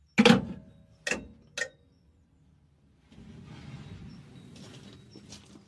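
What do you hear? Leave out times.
Telephone booth sounds.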